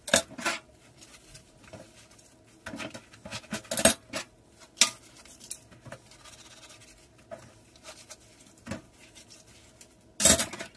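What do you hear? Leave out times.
Dishes being hand-washed in a stainless steel sink.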